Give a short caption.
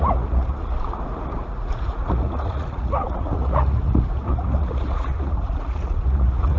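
Kayak paddle dipping into and pulling through the sea, with water splashing and gurgling along the inflatable kayak's hull. A steady low rumble of wind on the microphone runs underneath.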